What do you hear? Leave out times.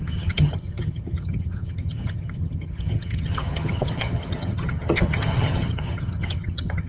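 A cat eating from a small ceramic bowl: quiet, irregular chewing clicks.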